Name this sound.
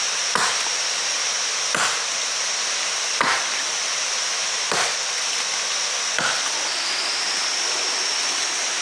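knife chopping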